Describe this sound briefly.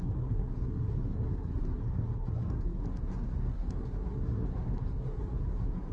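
A car driving at a steady pace: a continuous low rumble of engine and tyres on the road.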